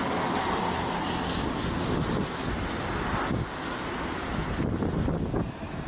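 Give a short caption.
Electric tram passing on its overhead-powered line.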